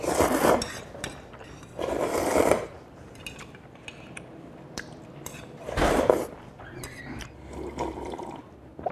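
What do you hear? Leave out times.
Close-miked eating at the table.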